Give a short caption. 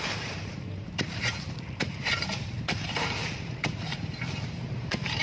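Steel digging spade, forged from old steel, being stabbed into dry, hard soil.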